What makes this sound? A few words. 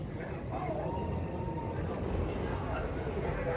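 ride riders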